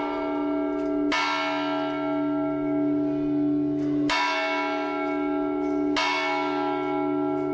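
Church bells in a belfry tolling, about five strokes at uneven intervals. Each stroke keeps ringing and overlaps the next.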